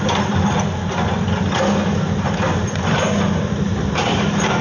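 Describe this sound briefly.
Heavy tipper truck's diesel engine running.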